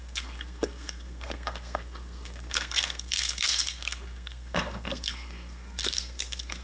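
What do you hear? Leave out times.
Close-up eating sounds: chewing.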